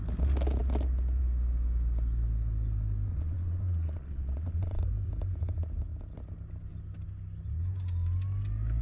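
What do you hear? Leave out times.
Pickup truck engine running, heard from inside the cab; its pitch rises and drops several times as the truck changes speed and gear. Light jingling and rattling clicks are scattered over it.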